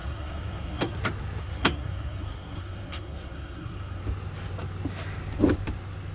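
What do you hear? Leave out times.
A vehicle engine idling with a steady low hum.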